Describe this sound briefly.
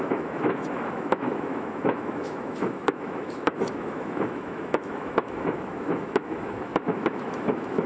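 Fireworks display.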